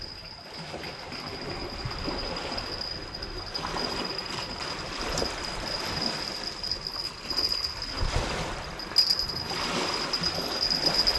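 A cricket's steady high trill over the soft wash of sea water at the shore, with a few faint knocks.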